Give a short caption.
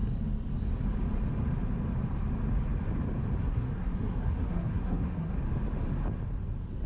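Car driving at highway speed, heard from inside the cabin.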